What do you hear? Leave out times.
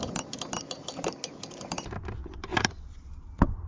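Ratchet wrench clicking rapidly while a car's wheel bolt is tightened.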